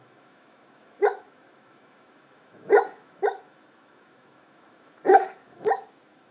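Black Labrador barking in its sleep: five short barks, a single one followed by two quick pairs.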